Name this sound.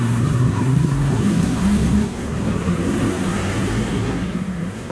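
background noise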